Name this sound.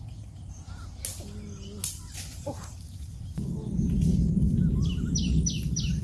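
goose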